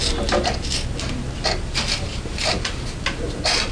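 Scissors trimming cork tape wrapped on a fishing rod blank: a string of short, soft snips, roughly one a second.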